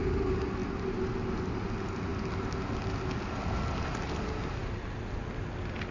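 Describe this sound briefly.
A car driving along a residential street.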